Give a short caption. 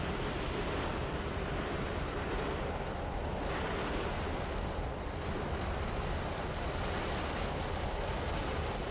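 Violent storm wind blowing and buffeting the microphone with a heavy low rumble, gusts swelling and easing.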